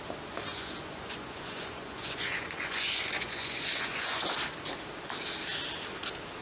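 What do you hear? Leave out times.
Thick glossy pages of a large photobook being turned and handled, heard as several separate paper rustles with a few light clicks.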